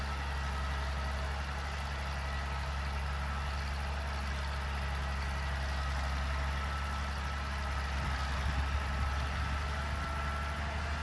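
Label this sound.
grader engine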